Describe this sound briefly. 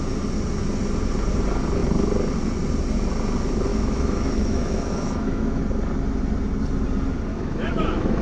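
Steady mechanical drone of a ship's machinery on deck.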